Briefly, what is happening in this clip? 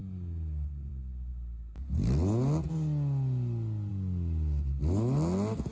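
Toyota Corolla AE111's 4A-FE four-cylinder engine free-revving through a newly fitted Powerflow exhaust, heard at the tailpipe. There are repeated throttle blips, each climbing quickly in pitch and falling back toward idle, and some longer revs that fall away slowly.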